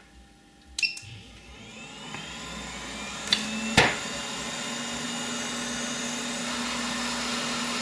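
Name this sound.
heat gun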